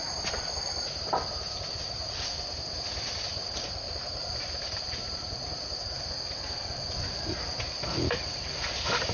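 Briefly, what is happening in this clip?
Steady insect chorus from the forest: a continuous high-pitched buzzing at two even pitches, with a few sharp knocks at intervals.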